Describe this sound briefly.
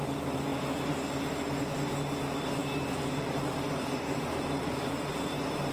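Carrier jet at full power launching off the catapult.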